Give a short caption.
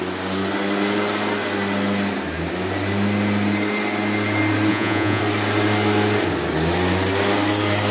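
Backpack motorized mist blower's small petrol engine running at high speed while spraying disinfectant mist. Its revs dip briefly several times and pick back up.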